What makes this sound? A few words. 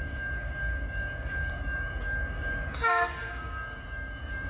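freight train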